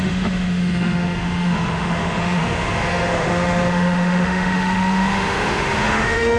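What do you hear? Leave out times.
Motorcycle engine heard from an onboard camera at track speed, with heavy wind rush on the microphone.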